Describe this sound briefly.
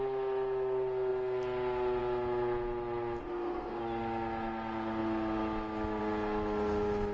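Federal Signal Model 7 outdoor warning siren sounding its steady Alert signal: a sustained, loud tone whose pitch sags slowly downward.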